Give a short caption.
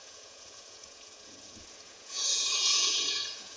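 Potatoes frying in oil and masala in an aluminium pot, with a faint steady sizzle.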